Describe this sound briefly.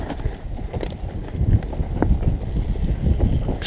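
Mountain bike ridden fast down a dirt forest trail: wind buffeting the microphone over the rumble and rattle of the bike, with sharp knocks from roots and bumps.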